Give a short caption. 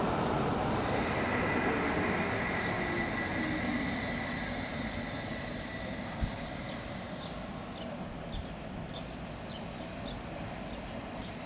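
Trams running on street rails. First a modern articulated tram moves off with a steady high whine and a falling motor hum. After light ticks from the rails, a historic tramcar rolls past.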